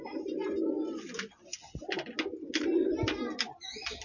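Domestic pigeons cooing in their loft: two long, low coos, the first through the opening second and a half and the second from about two and a half seconds in, with a few light clicks between them.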